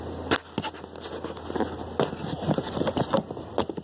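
A series of irregular sharp clicks and knocks. Three louder knocks come about a second and a half apart, with lighter clicks between them.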